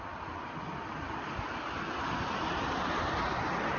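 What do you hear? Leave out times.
A car passing on the road.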